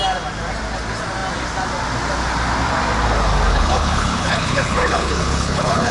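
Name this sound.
crowd chatter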